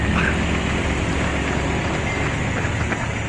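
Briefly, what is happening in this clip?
Small van's engine running as it drives past and fades away up the road, a low hum that grows steadily quieter.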